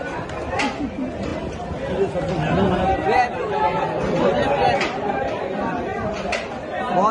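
Chatter of many diners talking at once in a crowded restaurant hall, with a few short sharp clicks.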